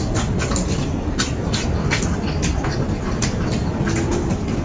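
People eating noodles with their hands: irregular wet smacking and clicking from chewing and slurping, several a second.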